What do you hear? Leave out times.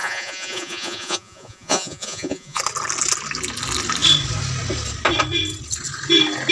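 Hot masala tea poured in a stream from a height into a steel pot, splashing and frothing.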